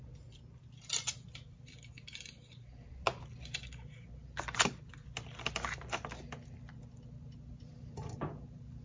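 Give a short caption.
Tongs clicking and tapping as pieces of cooked chicken are picked from a plastic tray and dropped into an oiled stainless steel skillet: a string of short, sharp taps at irregular intervals over a low steady hum.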